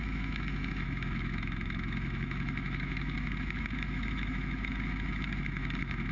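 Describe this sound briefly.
BBV2+2 hovercraft's engine and fan running steadily while the craft is under way, a constant loud drone with no change in pace.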